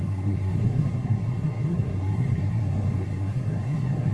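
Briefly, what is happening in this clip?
Combine harvester running steadily under load: a constant low engine drone.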